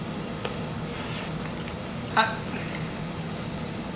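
Steady low hum of a room's air-conditioning, with one brief voice sound about two and a half seconds in.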